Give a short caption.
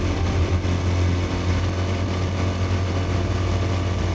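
Outboard motor running steadily at cruising speed, pushing a small aluminium fishing boat across the water.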